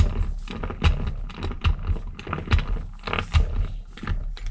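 Chuck key turning the scroll of a rusty three-jaw lathe chuck to back the jaws out: an irregular run of gritty scraping and clicking strokes, metal on metal, from the rust and dirt in the chuck.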